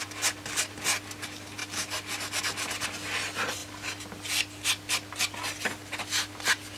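Scrunched-up sandpaper rubbed in short, irregular strokes against the end of a thin balsa elevator, rounding the edge off. A faint steady hum runs underneath.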